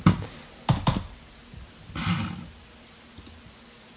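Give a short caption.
Irregular sharp clicks and knocks on a desk, some in quick clusters of two or three.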